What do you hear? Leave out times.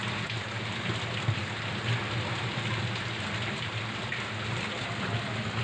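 Heavy rain falling steadily on a paved courtyard and roofs, a loud, even hiss that neither pauses nor changes.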